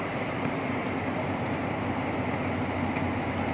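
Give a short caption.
1800-horsepower diesel locomotive hauling a train of loaded ballast wagons at a crawl toward the listener.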